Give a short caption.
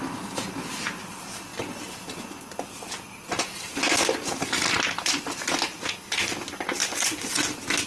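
Clear plastic sheet over a stingless-bee hive box crinkling and crackling in irregular bursts as hands handle and smooth it.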